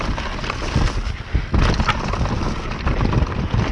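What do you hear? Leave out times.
YT Capra mountain bike descending rough singletrack at speed: wind buffeting the action-camera microphone, tyres rolling over dirt and leaves, and the bike rattling and knocking over bumps.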